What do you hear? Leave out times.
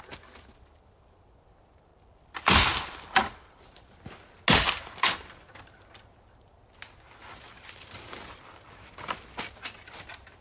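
Footsteps on a forest floor.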